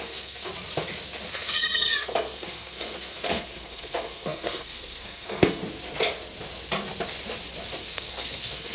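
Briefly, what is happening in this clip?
Goats bleating in a crowded shed.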